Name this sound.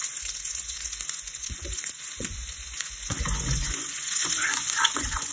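frying food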